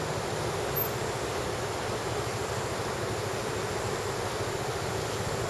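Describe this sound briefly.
Steady rush of a fast-flowing river.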